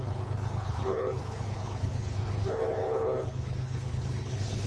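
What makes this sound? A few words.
passenger train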